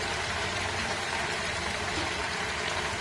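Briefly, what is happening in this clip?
Fish pickle masala frying in oil in a kadai, a steady sizzle.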